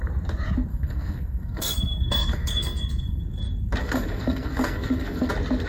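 Industrial Juki sewing machine stitching slowly: an even ticking of about three stitches a second starts about three and a half seconds in, over a low hum. Before the stitching, a click is followed by a thin, high, steady whine for about two seconds.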